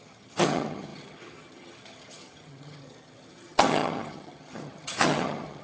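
Sharp bangs, each ringing out in a large hall: one about half a second in, then four more close together in the second half.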